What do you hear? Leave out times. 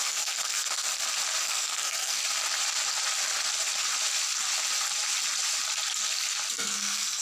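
Crushed garlic and green chilli frying in hot oil in a kadai: a loud sizzle that dies down steadily as the paste cooks. A few clinks of a steel spatula against the pan come through as it is stirred.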